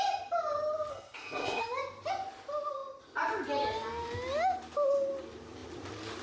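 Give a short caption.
Children's voices making wordless vocal sounds and short calls.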